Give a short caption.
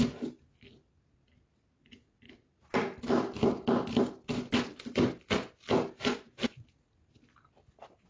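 Kitchen knife chopping leek on a plastic cutting board.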